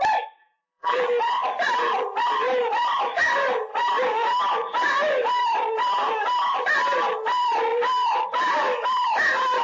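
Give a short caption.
Dogs howling.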